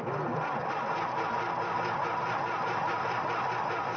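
An old John Deere machine's engine cranked by its starter motor at full throttle with no choke, turning over steadily for about four seconds without catching, then stopping abruptly when the key is let go.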